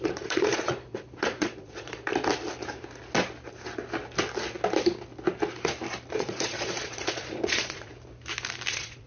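Cardboard calendar doors and small plastic bags of craft pieces handled, crinkled and rustled by hand, in irregular crackles with a sharp snap about three seconds in.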